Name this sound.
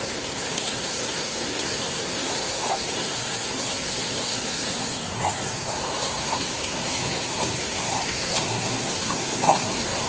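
frog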